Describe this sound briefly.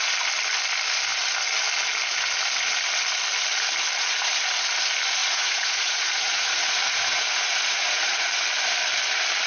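Marinated boneless chicken pieces deep-frying in hot oil in a deep pot: a steady, dense sizzle of bubbling oil.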